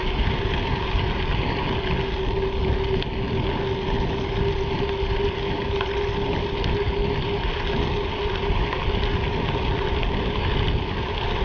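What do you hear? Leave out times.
Bicycle tyres rolling over a gravel trail with wind rushing on a handlebar-mounted camera's microphone: a steady, even rushing noise with a faint constant hum underneath.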